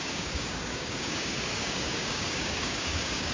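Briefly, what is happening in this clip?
Water rushing over a small waterfall.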